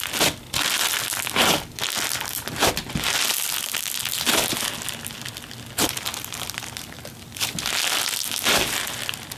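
Bingsu bead slime squished and stretched by hand, the beads crunching and crackling with small pops in repeated bursts, the loudest right at the start.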